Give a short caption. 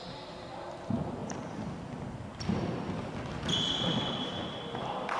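Futsal ball being kicked and bouncing on a wooden court: about five sharp thuds, each echoing in the hall, with a couple of high, steady squeaks between them.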